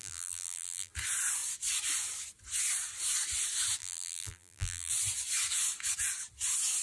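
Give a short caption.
Hands rubbing a sheet of paper pressed onto a gel printing plate: a long run of separate dry, hissing strokes that burnish the paper so it lifts the paint off the plate.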